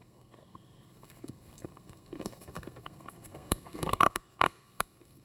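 Head straps of a PD100 full face respirator being pulled and cinched tight, with rubbery rustling, creaking and sharp little clicks of the buckles and mask. The noises start about two seconds in and are busiest near four seconds.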